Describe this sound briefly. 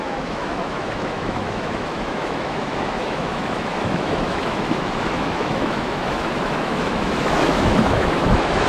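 Moving creek water rushing around a kayak on a flowing desert river.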